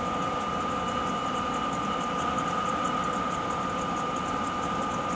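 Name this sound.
machinery and door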